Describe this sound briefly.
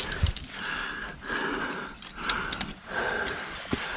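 A climber breathing hard while straining up a chimney.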